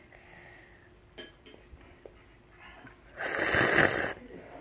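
A person slurping ramen noodles in one loud burst of just under a second, about three and a half seconds in, after a few faint clicks.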